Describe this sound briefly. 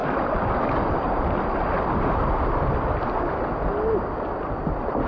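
Fast, muddy river water rushing steadily past a bamboo raft.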